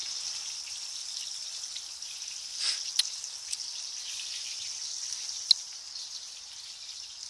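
A steady, high-pitched outdoor insect chorus, with a few sharp clicks and ticks on top, the loudest about five seconds in.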